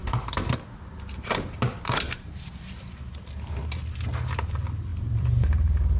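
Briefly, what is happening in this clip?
Hand tools working at a greasy CV axle boot: scattered small metal clinks and scrapes.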